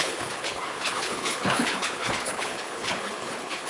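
Bed-bug detection dog sniffing and breathing as it searches, a string of short, faint snuffs.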